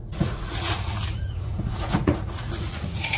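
Small plastic scoop scraping into a tin of fine gravel, then the gravel rattling and pattering onto the soil of a potted succulent as a top dressing, loudest near the end. A bird chirps briefly in the background.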